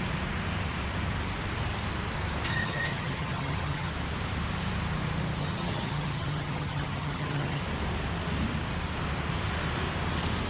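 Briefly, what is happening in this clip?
Road traffic noise.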